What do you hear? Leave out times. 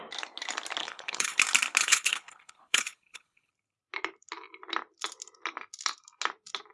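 Glass marbles rolling and clicking along grooved wooden Cuboro block tracks.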